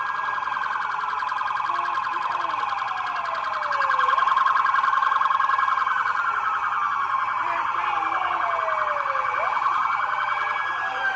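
Police vehicle sirens going off together. One wails, rising quickly and falling slowly in sweeps about every five seconds. Over it a second siren holds a rapid warbling tone that fades out about nine seconds in, and there is a loud burst of noise near the end.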